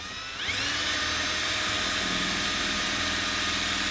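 Cordless drill spinning up with a rising whine, then running steadily at high speed as it bores a mounting hole into the trailer's wall.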